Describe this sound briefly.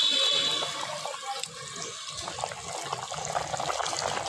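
Chicken curry boiling hard in an aluminium pot, bubbling and popping steadily.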